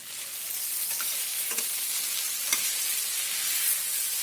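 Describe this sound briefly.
Sliced okra and green chillies sizzling in oil in a stainless steel pan while being stirred to mix in ground spices.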